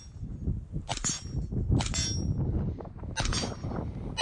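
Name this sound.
suppressed rifle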